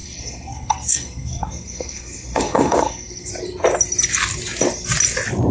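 A screwdriver clicking and clinking against a motorcycle battery's terminal screws as the wires are fastened. Scattered metallic clicks, loudest in a quick cluster a little before halfway. A steady low rushing noise takes over near the end.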